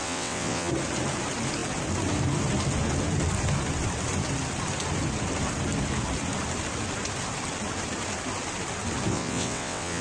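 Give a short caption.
Steady rain, an even hiss throughout, with low rolls of thunder.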